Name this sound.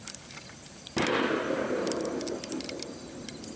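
gunshot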